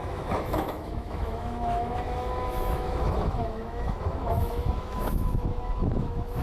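Volvo crawler excavator working, its diesel engine running steadily with a constant whine, and now and then a knock as the bucket works into broken stone.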